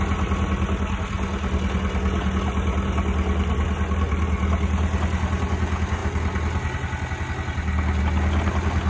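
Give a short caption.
Komatsu D20P bulldozer's diesel engine running steadily at work, its note dipping and picking up again a few times as the load changes.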